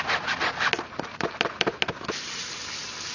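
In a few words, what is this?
scrubbing brush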